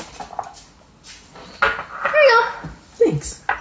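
A boy's voice speaking briefly, then a few light clicks and taps near the end as hands work at a small bowl on the table.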